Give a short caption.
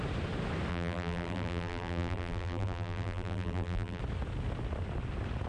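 Steady, heavy wind rumble on the microphone of a motorcycle-mounted camera at road speed, with the motorcycle's running noise blended in underneath.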